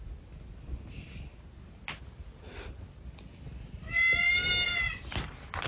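A domestic cat meows once, one drawn-out call of nearly a second about four seconds in, over faint room tone. A sharp knock and brief rustling follow near the end.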